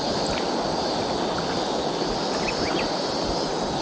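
Steady rush of flowing river water, with a few faint short high chirps about two to three seconds in.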